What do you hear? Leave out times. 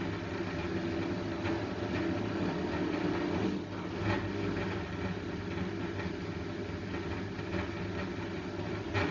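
Front-loading washing machine running: a steady motor and drum hum, with a few light knocks.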